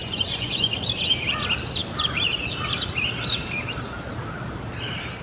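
Many small birds chirping and twittering over a steady background hiss, the sound fading in at the start and dying away near the end.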